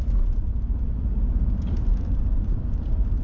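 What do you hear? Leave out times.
Volvo 740 GL driving at a steady pace: a steady low engine and road rumble, with faint short ticks now and then.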